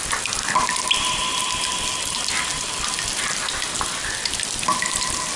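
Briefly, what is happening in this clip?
Cave ambience recording.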